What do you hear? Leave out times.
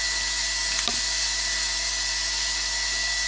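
Small bench vacuum running steadily while its hose sucks loose bits of waste plastic out of a 3D printer's build chamber.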